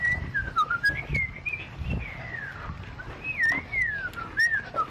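A person whistling a wandering tune, one clear note sliding up and down. Knocks and thumps from the camera being carried break in several times and are the loudest sounds.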